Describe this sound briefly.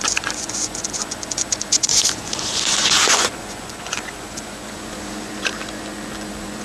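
Close handling noise: scattered clicks and short scratchy rustles.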